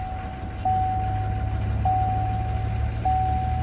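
A 2018 L5P Duramax 6.6 L V8 turbodiesel idling just after start-up, heard from inside the cab. Over it, a chime in the cab sounds four times, one strike about every second and a quarter, each ringing out and fading.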